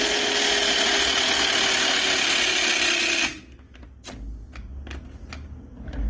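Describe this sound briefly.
Milwaukee M18 12-tonne battery hydraulic cable crimper running through a crimp on a cable lug: its brushless motor and hydraulic pump make a loud, steady whirr whose pitch sinks slowly as the load builds.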